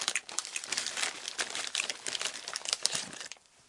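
Foil-lined chip bag crinkling and rustling in a faint, irregular run of small crackles as a chip is fished out of it with foil-capped fingers; it stops about half a second before the end.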